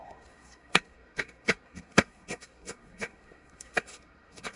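Chef's knife chopping burdock root into short pieces, the blade knocking on an end-grain wooden cutting board: a run of sharp, irregular chops, about three a second, starting about half a second in.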